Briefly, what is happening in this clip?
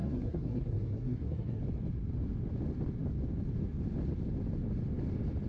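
Steady, loud wind rush on the microphone over a Honda Rebel 1100 motorcycle cruising at an even speed, its parallel-twin engine running low and steady underneath.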